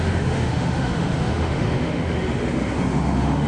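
A motor vehicle's engine running close by, a loud, steady low rumble with a faint thin whine above it.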